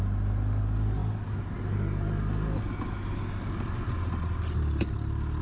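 Gas golf cart's small engine running under load as the cart pushes through fresh snow, its note shifting a few times, with one sharp click about four and a half seconds in.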